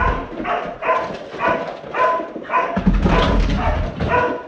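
Dog barking over and over, about two barks a second, with a low rumble underneath in the second half.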